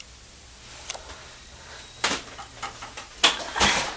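Handling noise from a handheld camera being moved: faint room hum with a few scattered clicks, then a couple of louder knocks near the end.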